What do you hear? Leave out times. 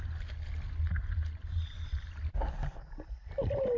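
Water heard through a GoPro's waterproof housing.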